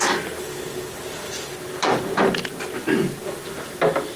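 A few knocks and clunks of handling as a heavy early stainless-steel saltwater fly reel is set down on a table, the sharpest about two seconds in.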